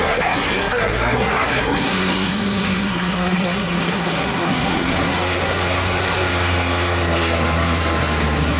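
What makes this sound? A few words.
skidder engine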